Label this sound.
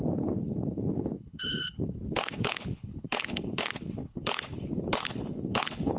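pistol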